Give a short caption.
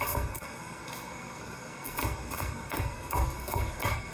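Chef's knife chopping pistachios on a wooden chopping board.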